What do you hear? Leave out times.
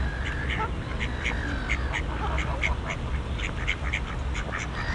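Ducks quacking on and off, with small birds chirping throughout, over a steady low rumble.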